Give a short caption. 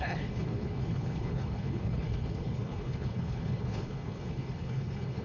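Steady low rumble of a moving car's engine and tyres, heard from inside the cabin.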